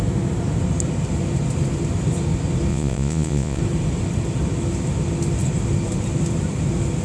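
Steady low roar of an Airbus A319's cabin in flight, jet engine and airflow noise heard from a window seat over the wing, with a faint pulsing hum and a thin high whine.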